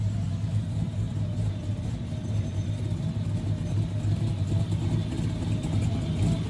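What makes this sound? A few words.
car engine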